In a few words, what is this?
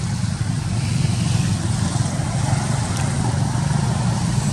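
traffic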